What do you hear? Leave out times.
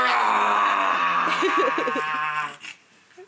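A father and his baby growling at each other in play.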